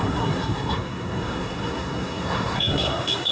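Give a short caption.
Roadside outdoor sound of a group on foot, with scattered voices.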